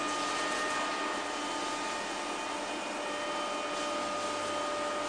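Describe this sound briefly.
A motor-driven machine running with a steady hiss and a high whine, like a vacuum cleaner.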